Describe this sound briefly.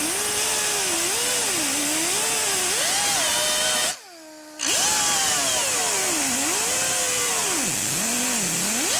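Right-angle pneumatic cut-off tool with a small cutting wheel running under a loud air hiss as it cuts thick plastic. Its whine repeatedly dips and recovers in pitch as the wheel bites into the cut.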